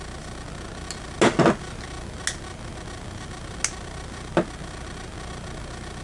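Small handling clicks and knocks from pliers and a plastic project box after a switch's lock nut is tightened. The loudest is a sharp double knock about one and a half seconds in, as the pliers are laid down, followed by three light clicks as the box is turned in the hands.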